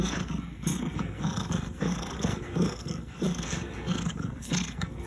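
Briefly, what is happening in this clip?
Domestic cat purring steadily while being scratched under the chin and on the cheeks.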